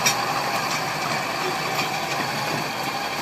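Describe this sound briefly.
Tractor engine running steadily under load while it drives a Selvatici Bivanga 150.150 spading machine digging deep into the soil.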